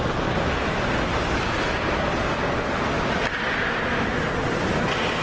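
Ice rink ambience during an ice hockey game: a steady rushing noise with no distinct stick or puck hits and no voices standing out.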